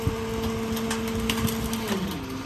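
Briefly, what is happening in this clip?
Garbage truck engine revving up and holding high while the hydraulic packer runs, with cracking and crunching of debris being compacted.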